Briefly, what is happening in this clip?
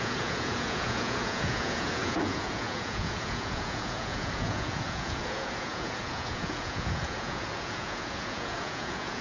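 Heavy water noise of a flash flood: a steady hiss.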